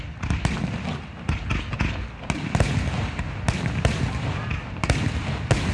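Aerial firework shells bursting in quick succession, a dozen or so sharp bangs over a continuous low rumble.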